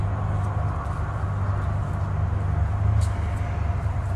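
Steady low mechanical hum, with a faint steady higher tone above it and a couple of faint clicks.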